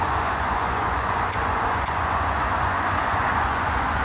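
Steady noise of road traffic, with two short sharp clicks about half a second apart, around one and a half seconds in.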